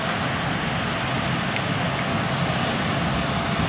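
Steady rain falling, with wind rumbling on the microphone.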